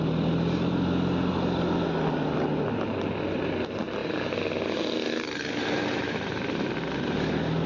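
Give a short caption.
Motorcycle engine running on the move, its pitch rising and falling with the throttle, over a steady rush of wind noise.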